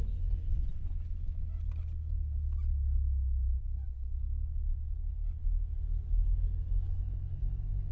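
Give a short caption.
Suzuki 4x4's engine heard from inside the cabin while driving: a low rumble that rises and falls with the revs, with scattered knocks and rattles from the rough track.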